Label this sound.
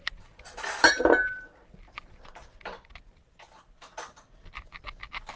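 whisk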